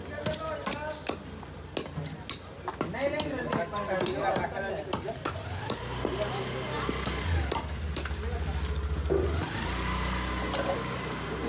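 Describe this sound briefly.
Large knife chopping through goat legs on a wooden chopping block.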